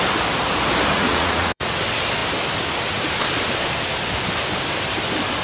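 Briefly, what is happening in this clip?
Steady wind-driven outdoor noise: rustling leaves and choppy lake water lapping at the shore, with gusts rising and falling.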